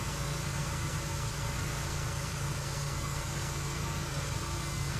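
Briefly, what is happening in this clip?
Pressure washer engine running steadily.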